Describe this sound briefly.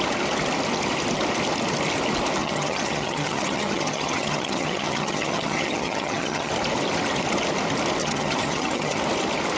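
River water flowing steadily, a continuous rushing of the stream.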